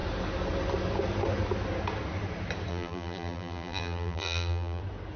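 A utensil stirring thick batter in a glass bowl, clinking against the glass in quick, regular strokes, with one sharper, louder clink about four seconds in.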